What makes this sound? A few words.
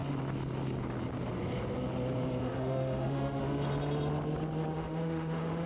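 motorcycle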